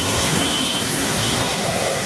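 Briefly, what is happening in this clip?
Steam-hauled train running slowly into a station platform: a steady rolling rumble.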